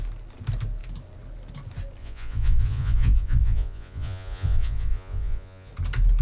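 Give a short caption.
Typing on a computer keyboard.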